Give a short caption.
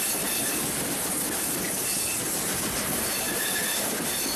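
Steam locomotive 621 hauling a five-carriage train up a 1 in 45 grade, heard from an open carriage window behind it: a steady, loud running noise of the train with a strong hiss, and short high squeals from the wheels coming and going on the curve.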